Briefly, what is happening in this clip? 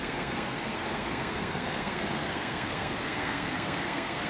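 Steady rush of water from Glen Ellis Falls and its stream, an even hiss with a few faint ticks scattered through it.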